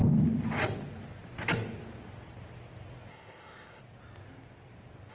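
A horse stepping off a hollow plastic pallet platform: a loud knock of a hoof on the pallet, then two lighter knocks about a second apart.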